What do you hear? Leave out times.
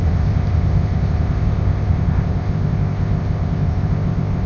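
Steady low outdoor rumble with a faint, even hum above it and no distinct events.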